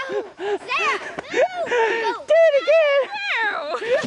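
Children's high-pitched voices calling out and squealing in play, several at once, with no clear words.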